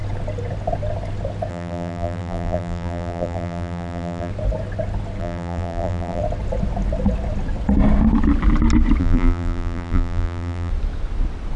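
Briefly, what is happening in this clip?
Underwater pond sound: a steady low hum.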